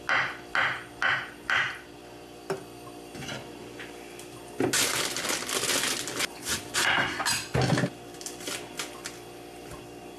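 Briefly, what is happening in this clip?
Kitchen knife chopping on a wooden cutting board.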